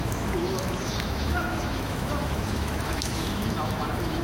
대한민국 서울특별시 서초구 양재동 양재천로 144 - Yangjaecheon, Summer, Rain Gutter, Cicada
Yangjaecheon Stream, Summer, Rain Gutter, Cicada
양재천, 여름, 빗물받이, 매미소리
27 July 2019, 15:36